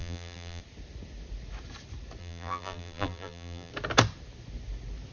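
Paper trimmer's blade carriage sliding along its rail over card stock, with a few clicks and one sharp click about four seconds in. A soft thump comes right at the start.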